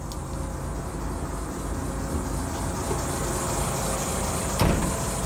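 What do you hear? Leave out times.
DAF XF106's Paccar MX-13 six-cylinder diesel idling steadily in neutral, growing slowly louder.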